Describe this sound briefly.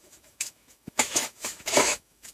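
Cardboard box being opened and handled by hand: flaps rustling and scraping in irregular short bursts with quiet gaps between.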